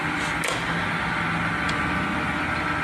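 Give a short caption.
1997 Kingston HD-22160 gear-head engine lathe running, with its geared headstock and feed drive turning: a steady mechanical hum.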